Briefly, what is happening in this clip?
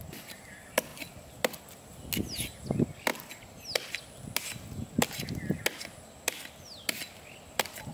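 A 600 g hatchet chopping into a standing wooden stump.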